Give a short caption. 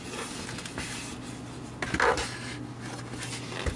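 Cardboard packaging handled by gloved hands: scattered taps and knocks, with short stretches of rustling and scraping as the box is opened and its contents slid out.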